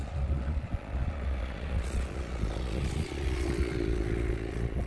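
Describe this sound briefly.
Train running along the rails with a steady low rumble.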